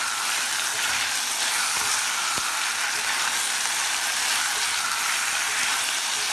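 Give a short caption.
Sardines and sliced hearts of palm sizzling in oil in an enameled cast-iron pot: a steady frying hiss.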